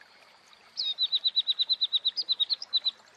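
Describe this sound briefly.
Female white-rumped shama calling in bursts of quick high chirps and short rattling trills, with pauses between them and a faint steady high tone underneath. This is the female call played to bring a male shama into breeding condition.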